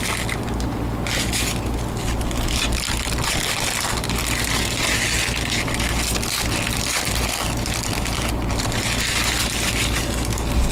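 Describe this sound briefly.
Foil wrappers of Panini Optic football hobby packs being torn open and crumpled by hand: faint, irregular crackling and tearing.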